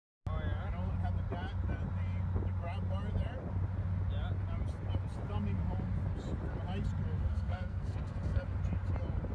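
Pontiac GTO's V8 engine running steadily as the car drives along, heard from inside the cabin. It cuts in abruptly just under half a second in, with voices talking over it.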